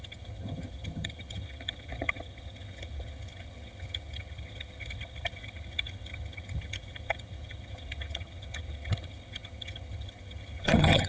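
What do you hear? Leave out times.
Heard underwater: faint ticking and a low hiss.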